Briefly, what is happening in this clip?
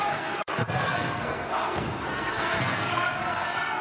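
Live court sound of a basketball game in a gym: the ball bouncing on the hardwood, short high sneaker squeaks, and spectators' and players' voices and shouts running underneath.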